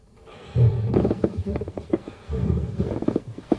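A low, guttural growling rumble laced with crackling clicks, like a monster's croak. It starts about a second in and comes in two stretches with a short break between.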